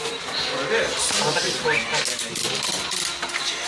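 Sleeved Magic: The Gathering cards being shuffled by hand, with a quick run of crisp plastic clicks in the second half.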